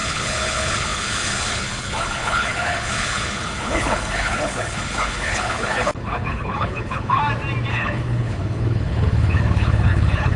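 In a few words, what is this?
conversation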